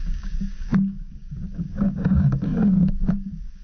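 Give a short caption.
Muffled underwater sound picked up through an action camera's waterproof housing: a heavy low rumble of moving water, with scattered sharp clicks and knocks.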